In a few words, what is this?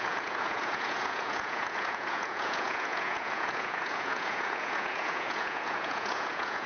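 applause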